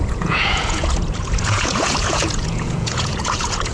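A hooked sheepshead thrashing and splashing at the water's surface beside a kayak as it is netted, in irregular bursts about half a second in and again around two seconds in.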